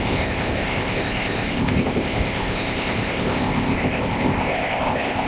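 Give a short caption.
Express passenger coaches passing at speed.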